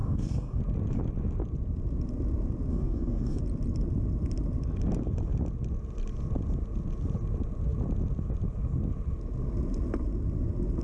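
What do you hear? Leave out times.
Wind rushing over the microphone of a camera on a moving bicycle, mixed with the rumble of the tyres on tarmac. It is a steady low rush, broken by small clicks and rattles from the bike.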